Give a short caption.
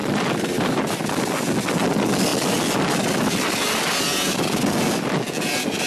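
Dirt bike engines running at riding speed, with wind buffeting the microphone.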